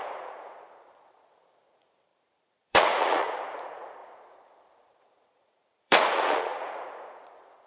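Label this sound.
gunshot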